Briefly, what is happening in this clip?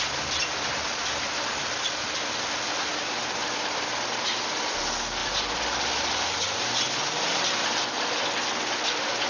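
Combine harvester at work cutting winter barley: a steady, dense rush of machine and crop noise with a faint engine hum underneath.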